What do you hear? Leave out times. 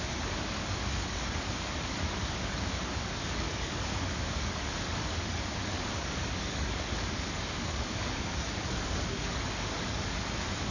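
Steady, unbroken rushing noise of a waterfall.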